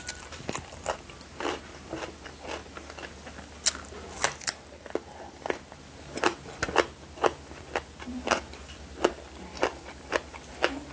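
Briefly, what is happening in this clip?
Close-up crunching and chewing of raw Thai eggplant.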